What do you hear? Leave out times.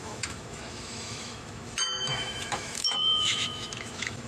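Ratcheting wrench clicking and clinking against metal as a vacuum-pump mounting bolt is worked loose in a truck's engine bay.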